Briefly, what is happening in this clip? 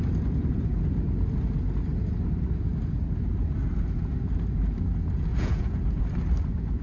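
Cabin noise of an Airbus A320 rolling out on the runway after touchdown: a loud, steady low rumble.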